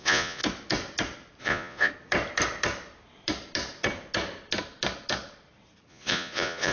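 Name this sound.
hammer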